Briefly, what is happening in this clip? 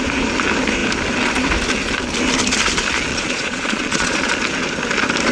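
Mountain bike riding a rocky trail: tyres rolling and crunching over rock and grit, with the chain and frame rattling in many small knocks.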